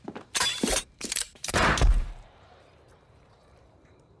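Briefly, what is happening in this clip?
A close-range pistol shot from a small concealed derringer.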